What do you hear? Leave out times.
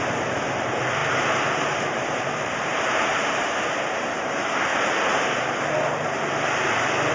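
Light, dry fried snack pellets tumbling and cascading in a rotating stainless steel drum and pouring out of its mouth.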